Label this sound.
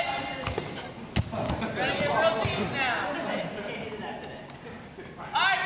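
volleyball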